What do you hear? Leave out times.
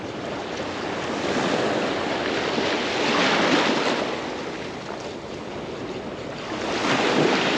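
Small sea waves breaking and washing up the shore.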